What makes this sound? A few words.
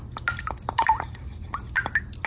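wooden spoon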